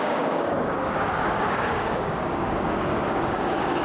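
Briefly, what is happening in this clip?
Traffic on a highway: a steady rush of tyre and engine noise from vehicles driving past.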